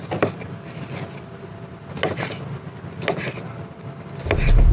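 Knife slicing through a sausage on a bamboo cutting board: a handful of separate sharp taps of the blade hitting the wood, two of them loud in the middle. Just before the end a low rumble comes in and is the loudest thing.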